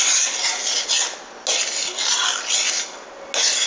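A utensil scraping and stirring in a pan of white sauce, flour cooked in oil with milk stirred in, in uneven strokes. A sharp click comes about one and a half seconds in, and the scraping eases off briefly near the end.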